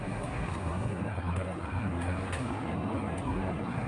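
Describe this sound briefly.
Steady low rumble of freeway traffic mixed with wind noise on the microphone, heard from a moving bicycle, with a couple of faint ticks.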